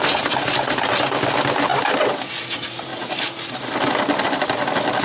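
Cloth scrubbing back and forth on a glazed ceramic tile, wiping off alcohol-marker ink: a rapid scratchy rubbing that eases about two seconds in and picks up again near four seconds.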